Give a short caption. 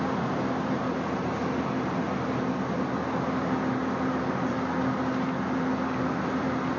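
Compressed air rushing steadily from a leaking UL valve under a locomotive, with a steady hum underneath. The leak has cut off the locomotive's tractive effort.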